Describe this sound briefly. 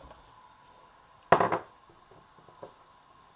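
Chopped dates tipped into a nonstick pan of melted ghee.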